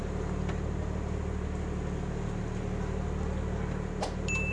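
Shrimp trawler's engine running with a steady deep hum. About four seconds in, a sharp knock, then a short high whistle held for under a second.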